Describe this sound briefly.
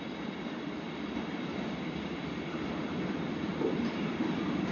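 Electric-hauled freight train of covered goods wagons passing close by: a rumble of wheels on rails with clickety-clack.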